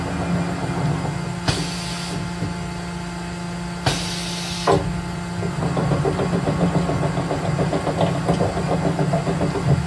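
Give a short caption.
Automatic tool changer of a Mazak VCC-5X 20K machining centre cycling: the disc tool magazine's drive runs in spells as it indexes the tool pockets round, with a rhythmic rattle while it turns.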